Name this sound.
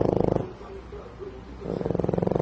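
dog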